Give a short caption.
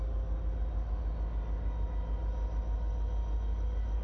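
Freight train moving over the track with a steady low rumble.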